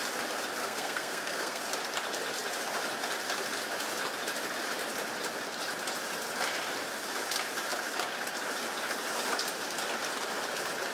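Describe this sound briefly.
Steady rushing noise of water spray and sea along the hull of a fishing boat under way, with a few faint knocks here and there.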